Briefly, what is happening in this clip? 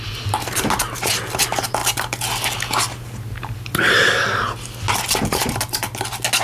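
A spoon clicking and scraping in a Blizzard cup while soft ice cream is eaten fast, with chewing and heavy breaths between mouthfuls. A steady low hum runs underneath.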